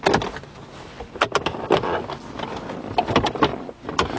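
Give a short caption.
Plastic dashboard trim knocking and clicking as a Ford Fiesta's aftermarket stereo panel is pushed back into the dash, its retaining clips snapping into place. It makes a series of sharp, irregularly spaced clicks.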